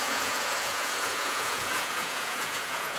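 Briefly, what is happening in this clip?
Prewar Lionel 265E O-gauge toy train running on O track laid on homosote: the quiet hum of its electric motor and the clickety-clack of its wheels over the rail joints.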